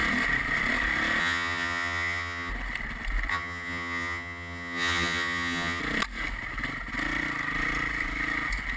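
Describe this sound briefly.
Vehicle engine running while being driven on the road.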